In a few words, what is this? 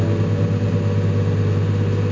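boat engine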